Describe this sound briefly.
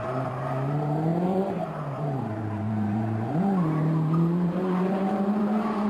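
A drift car's engine revving hard, its pitch swinging up and down again and again over the hiss and squeal of tyres sliding sideways through continuous drifts.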